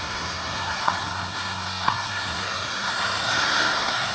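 Shortwave static from the Yewrich YU-RU8 portable receiver's speaker, with a short tick once a second: the seconds pulses of the WWV time-signal station on 15 MHz, faint under the noise.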